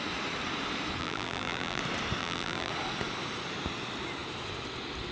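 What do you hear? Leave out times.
Air rushing steadily out through the open plastic valve of a large inflatable vinyl whale as it deflates, an even hiss that does not change.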